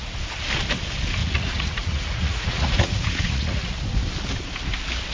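Heavy wind noise on the microphone over water rushing and splashing past the hulls of an F18 sailing catamaran under way.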